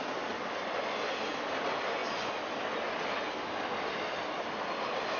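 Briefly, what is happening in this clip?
Intermodal freight train's double-stack container cars passing at speed: a steady noise of steel wheels rolling on the rails, with a couple of sharper clicks.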